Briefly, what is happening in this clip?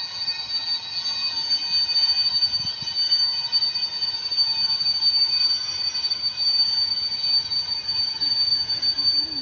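Container freight train passing slowly, a high-pitched metallic squeal coming from the wagons' wheels.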